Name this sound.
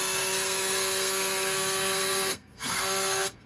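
power drill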